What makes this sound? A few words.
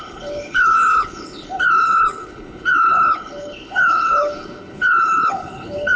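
bird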